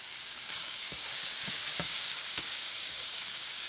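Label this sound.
frying pan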